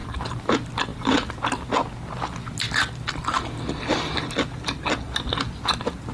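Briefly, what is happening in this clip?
Close-miked chewing of crisp cucumber spears dipped in sauce: many irregular wet crunches and smacks.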